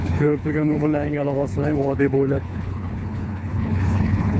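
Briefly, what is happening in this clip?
A man talking in short phrases over the steady low drone of a Claas Jaguar self-propelled forage harvester chopping maize into a truck.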